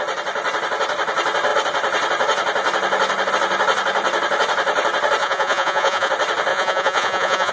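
A Ford Bronco engine being cranked over by its starter motor, chugging evenly and rapidly without catching. The engine has sat for a year and a half, and the men starting it think no fuel has been pumped up to it yet.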